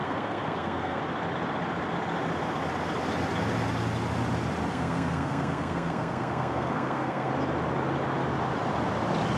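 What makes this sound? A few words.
crossing bell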